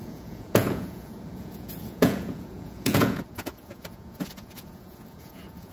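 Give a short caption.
Chunks of raw peeled potato, cut off in the hand with a kitchen knife, dropping into a clear plastic tub.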